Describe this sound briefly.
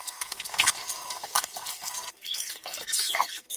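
Brooms sweeping a hard tiled floor: scratchy bristle strokes over and over, with many sharp clicks and a few louder knocks as chairs are carried and set down.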